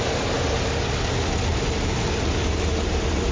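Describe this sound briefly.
Automatic car wash heard from inside the car's cabin: a loud, steady rush of water and wash equipment working over the roof and windshield, above a low rumble that builds slightly.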